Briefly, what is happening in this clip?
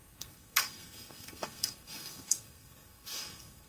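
Thick pink homemade slime being poked, folded and stretched by hand, letting out a string of sharp, irregular pops and clicks as trapped air bursts from it.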